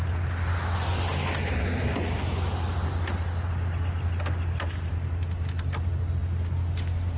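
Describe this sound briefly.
A steady low vehicle engine hum with scattered knocks and thumps from bags of mulch being unloaded off a flatbed truck.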